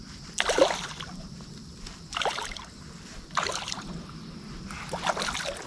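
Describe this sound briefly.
River water splashing and sloshing.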